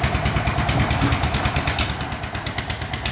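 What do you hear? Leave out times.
A concrete mixer's engine running steadily with a fast, even beat.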